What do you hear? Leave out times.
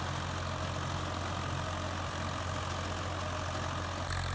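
Swaraj 855 tractor's three-cylinder diesel engine running steadily under load as it drives a super seeder through stubble in first low gear, holding its engine speed without strain.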